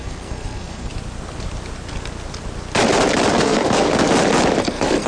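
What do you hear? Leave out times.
Howa Type 89 5.56 mm rifles firing rapidly in bursts of sharp shots.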